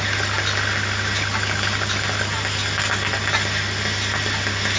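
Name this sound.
toy steam engine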